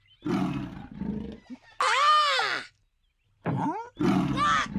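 Roaring animal calls, four in a row with short silent gaps; the second rises and then falls in pitch.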